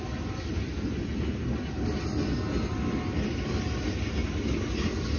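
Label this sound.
freight train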